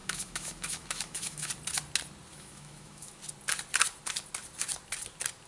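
A deck of tarot cards being shuffled by hand: a quick run of crisp card snaps and flutters, a short pause a little past halfway, then more shuffling near the end.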